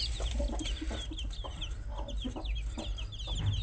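Several newly hatched country-chicken (nattu kozhi) chicks peeping steadily: many short, high, downward-sliding cheeps in quick succession, overlapping one another.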